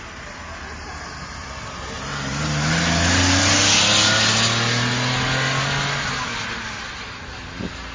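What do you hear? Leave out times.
Classic air-cooled Porsche's rear engine accelerating hard past at close range.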